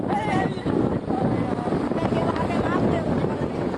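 Steady wind on the camera microphone, with faint voices in the background near the start and near the end.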